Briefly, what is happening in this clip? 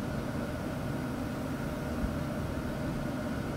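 Steady background hum with a faint hiss, held at one level with no changes or distinct events: room tone.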